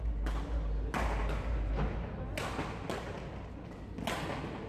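Badminton rackets striking a shuttlecock: a series of sharp cracks about a second apart, echoing in a large sports hall over a steady background din.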